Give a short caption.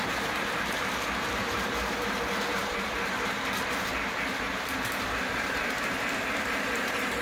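Model steam locomotive's sound system blowing its steam whistle in several blasts, two long ones and shorter ones, over the steady running noise of the train on the track.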